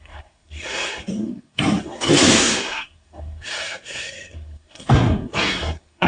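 A weightlifter's forceful, loud breathing and grunting exhales through a barbell clean and jerk. The longest and loudest exhale comes about two seconds in, as the bar is cleaned to the shoulders, and a sharper, deeper burst comes about five seconds in, at the drive overhead.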